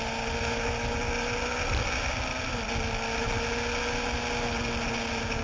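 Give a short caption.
Suzuki GSX-R sportbike's inline-four engine running at a steady cruising speed, with wind rumble on the microphone.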